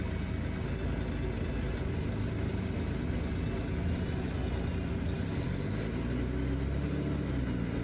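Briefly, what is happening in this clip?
Mercedes-Benz O500UA articulated city bus's OM 457 straight-six diesel with an open exhaust, heard from inside the bus while under way through its Voith automatic gearbox. The engine note rises and falls with the bus's speed.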